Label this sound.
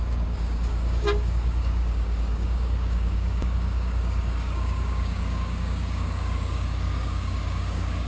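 truck engine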